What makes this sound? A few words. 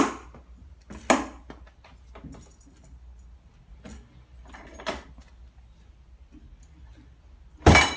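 caster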